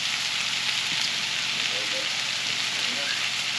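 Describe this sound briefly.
Sausage, mushrooms, onions and peppers sizzling steadily in a frying pan, stirred now and then with a wooden spoon.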